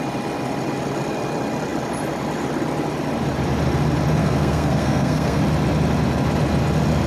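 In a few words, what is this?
engine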